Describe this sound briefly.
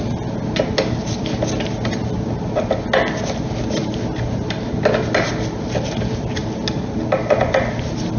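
Scattered small metallic clicks and light knocks from hand work on a stand-up scooter's throttle linkage and carburetor, over a faint steady hum.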